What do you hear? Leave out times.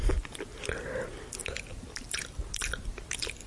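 Close-miked ASMR mouth sounds: many quick clicks, with a few low thuds.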